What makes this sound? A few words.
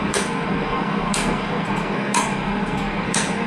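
ticking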